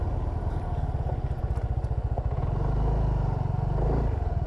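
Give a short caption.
Yamaha NMAX scooter under way, its engine running under a heavy, steady rumble of wind on the scooter-mounted camera's microphone.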